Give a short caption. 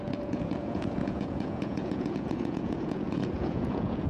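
Fireworks display from barge-fired fountains and aerial shells.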